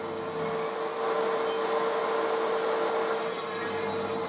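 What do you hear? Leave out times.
DeWalt DW745 table saw running and ripping a length of pine 3x2 along the fence, squaring it and taking off the rounded edges. The motor holds a steady whine under the even noise of the cut.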